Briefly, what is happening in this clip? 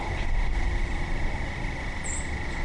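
Steady evening chorus of crickets, one continuous high-pitched trill with no breaks, over a low rumble.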